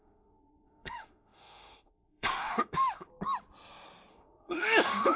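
A man coughing in a series of harsh coughs: one about half a second in, three more in quick succession in the middle, and a louder run of coughs near the end, with breaths drawn in between.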